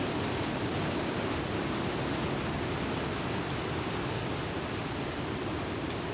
Troon, Camborne, Cornwall, UK - Wind Through The Trees
Been walking through these woods a lot recently listening to the wind blowing through the trees, so I thought I would head down there on a dryish day and record an atmosphere. I used a pair of DPA4060 microphones, Sound Devices Mixpre-D and a Tascam DR-100 to capture the recording. I've done a little bit of post-processing, only slight EQ adjustments to remove some low frequency rumble that was in the recording.